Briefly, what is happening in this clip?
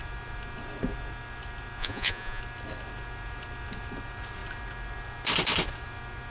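Computer keyboard typing in several short bursts of key clicks, over a steady electrical hum.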